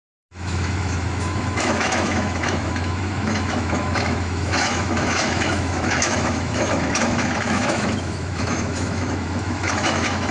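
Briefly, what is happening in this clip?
Hitachi Zaxis 200 excavator's diesel engine running steadily under hydraulic load as its grapple handles rubberwood logs.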